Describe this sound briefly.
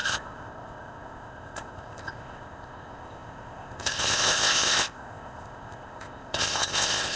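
MIG welder tack-welding a shock absorber mount onto a steel tube frame.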